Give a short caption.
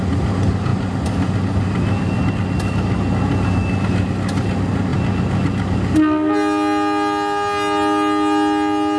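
CC 201 diesel-electric locomotive passing close by, its engine and wheels giving a loud steady low drone with a few sharp clicks.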